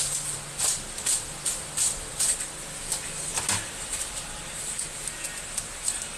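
Light, irregular clicks and taps, with one sharp, louder click a little past the middle, as a thin black plastic sheet is handled and laid over a laptop's exposed keyboard.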